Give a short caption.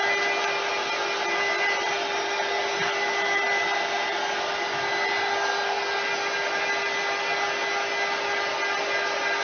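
Handheld craft heat gun blowing steadily with a constant motor hum, drying wet Mod Podge glue under decoupaged scrapbook paper.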